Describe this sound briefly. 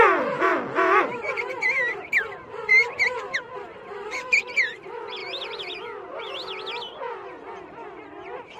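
Crested penguins calling.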